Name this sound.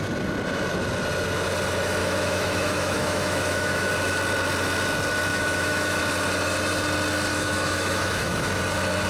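diesel engine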